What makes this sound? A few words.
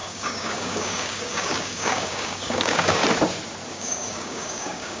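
dog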